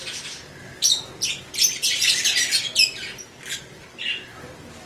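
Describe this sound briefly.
A flock of blue masked lovebirds (personata lovebirds) chattering: shrill chirps and squawks in irregular bursts, several birds calling at once.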